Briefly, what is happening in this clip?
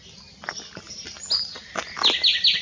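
Common nightingale singing: scattered sharp, clicking notes.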